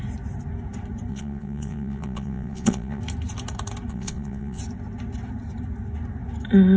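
Small plastic clicks and finger handling as the cargo box is worked loose from a miniature diecast toy truck's chassis, with one sharp click about two and a half seconds in, over a steady low hum. Near the end a short hummed voice sound.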